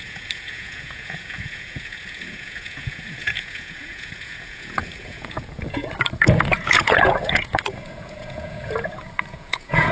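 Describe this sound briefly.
Underwater sound through a mask-mounted camera's housing: a steady hiss with dense crackling clicks and muffled water noise.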